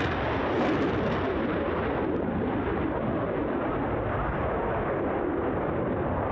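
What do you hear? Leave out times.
Eurofighter Typhoon's twin EJ200 turbofan engines heard from the ground as the jet manoeuvres in the sky.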